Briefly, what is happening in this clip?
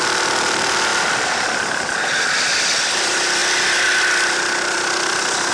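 Go-kart engine heard from on board at race pace, running loud and hard, its revs dipping and climbing again a few times through the lap.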